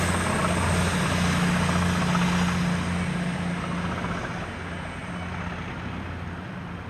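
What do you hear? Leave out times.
Class 37 diesel locomotive 37407, its English Electric V12 engine running under power, with wheel and rail noise as it passes.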